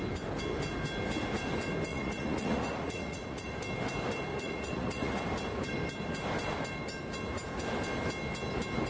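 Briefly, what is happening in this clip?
A diesel-hauled freight train approaches and passes.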